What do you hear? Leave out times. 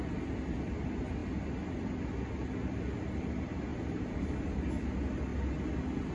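Steady low rumble and drone of a city bus running, heard from inside the passenger cabin.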